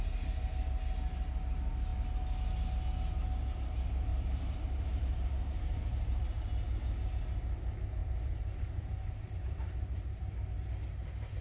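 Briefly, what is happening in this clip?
2M62U twin-section diesel freight locomotive, with two-stroke V12 diesel engines, passing close by under power with a deep, heavy throb.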